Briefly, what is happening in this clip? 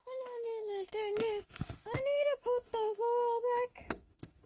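A child's high voice singing held, wordless notes.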